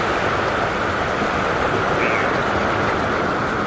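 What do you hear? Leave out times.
Steady hiss of distant surf at the water's edge.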